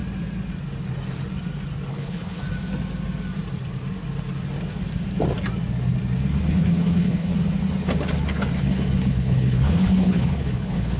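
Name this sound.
SUV engine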